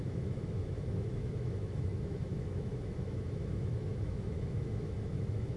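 GoldStar window air conditioner running with a steady low hum.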